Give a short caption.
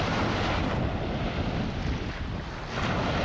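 Surf washing up the beach in several surges, with wind buffeting the microphone.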